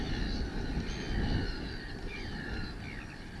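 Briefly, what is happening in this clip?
Wind buffeting an outdoor microphone as an uneven low rumble that swells in gusts, with many small birds chirping and calling over it.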